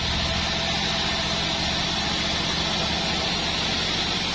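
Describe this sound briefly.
Vertical bandsaw mill running steadily, its band blade ripping a joar log lengthwise into beams over a constant low machine hum and a steady high whine.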